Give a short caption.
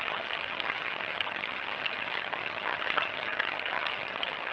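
Light rain pattering on wet leaves and ground: an even hiss dotted with many small drop ticks, with a faint steady high tone underneath.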